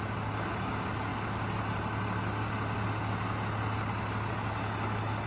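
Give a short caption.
Ford F800 bucket truck's Cummins 5.9-litre diesel engine running steadily, driving the hydraulics that raise and extend the Versalift aerial boom. A few light ticks are heard over the drone.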